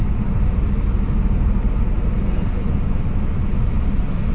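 Steady low rumble of car engine and road noise, heard inside the cabin.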